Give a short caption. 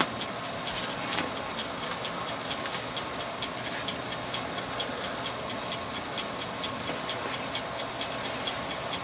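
Kitchen timer ticking steadily and faintly as it counts down the baking time; otherwise near silence.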